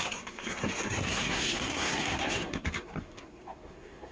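Rustling and light clicks and knocks of items being handled, dying away after about three seconds.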